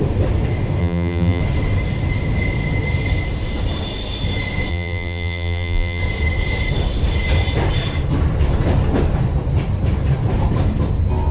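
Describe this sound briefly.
Tram running along street track: a steady low rumble of wheels on rails.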